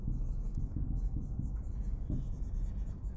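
Whiteboard marker writing on a whiteboard: the felt tip rubs faintly across the board in a series of short strokes.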